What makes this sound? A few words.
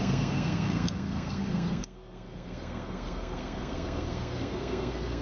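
ambient noise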